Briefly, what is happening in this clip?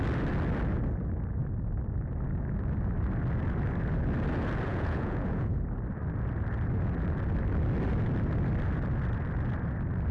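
Air rushing over the microphone of a camera mounted on a flying RC glider: a loud rushing noise with no motor tone.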